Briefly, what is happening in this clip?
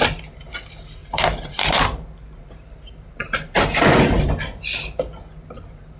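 Kitchen prep handling: a knife, chayote pieces and a paper plate knocked and set down on a plastic cutting board.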